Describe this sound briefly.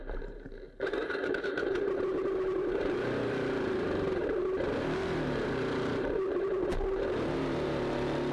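Dirt bike engine running while riding a trail, its pitch rising and falling with the throttle.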